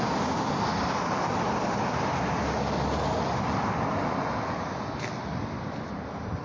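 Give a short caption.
Road traffic going by.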